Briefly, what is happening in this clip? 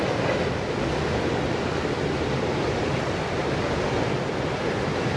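Ocean surf breaking and washing over shoreline rocks, a steady rush of noise, with wind buffeting the microphone.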